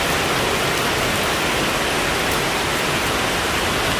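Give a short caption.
Steady rush of water from a small stream cascading over rocks.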